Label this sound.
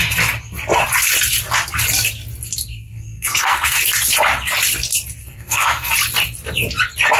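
water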